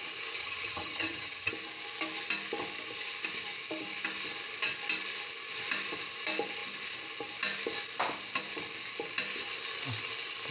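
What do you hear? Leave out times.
Chopped onion, garlic and tomato sizzling in oil in a stainless steel pan, stirred now and then, with scattered clicks and scrapes of the utensil against the metal over a steady frying hiss.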